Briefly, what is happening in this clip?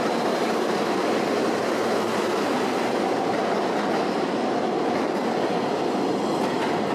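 R160B Siemens subway train pulling out of the station.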